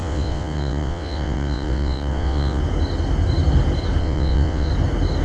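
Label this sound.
cricket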